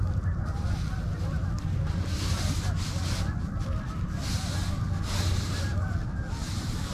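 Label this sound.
plastic packaging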